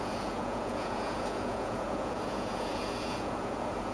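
A steady low hum with an even hiss over it, with no distinct event.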